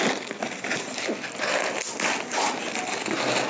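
Cardboard box being pried and torn open with a screwdriver: irregular scraping, crinkling and tearing of cardboard and packing tape, with scattered sharp clicks.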